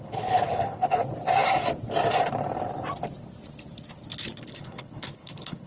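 Lego Duplo plastic pieces handled by hand: rubbing and scraping for about three seconds, then several light clicks.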